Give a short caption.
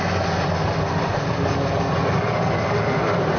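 A loud, steady rumble from a countdown soundtrack played over an arena's PA system.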